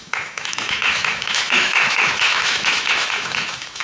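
Brief audience applause in a theatre: many hands clapping, swelling up and then dying away within about three seconds, fainter than the speech around it.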